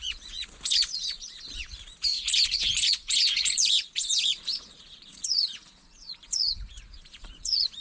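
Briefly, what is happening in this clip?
Brown-eared bulbuls and Japanese white-eyes calling: a run of sharp, quickly sweeping high calls and chirps, thickening into dense bursts of chatter several times.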